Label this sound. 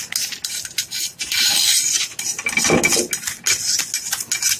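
spatula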